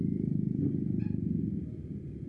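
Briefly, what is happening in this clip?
Motorcycle engine running under way, with wind rumble.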